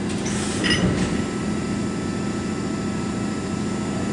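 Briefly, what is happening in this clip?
An LVD 240-ton hydraulic press brake's hydraulic pump unit running with a steady hum.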